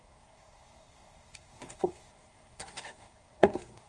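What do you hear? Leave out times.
Work handling sounds: several soft knocks and scrapes as the lacquered box is turned on its wooden block.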